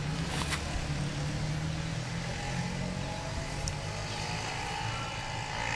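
Steady low engine drone of a motor running.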